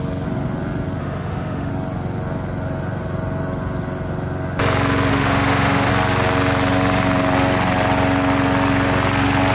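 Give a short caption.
Small-engine balloon inflator fan running steadily and blowing air into a hot air balloon envelope during cold inflation.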